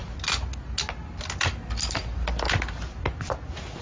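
A run of light, sharp clicks and taps at an uneven pace, roughly two a second, over a faint low hum.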